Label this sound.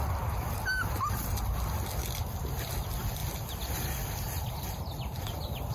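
puppies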